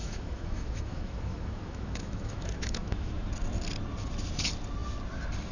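Steel Munix scissors snipping through sheets of red craft paper, cutting a fringe of strips. The snips come irregularly, several close together in the middle.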